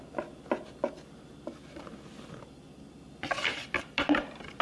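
Flour poured from a plastic measuring cup into a glass mixing bowl. There are a few light clicks at first, then a cluster of sharper knocks of the cup against the bowl near the end.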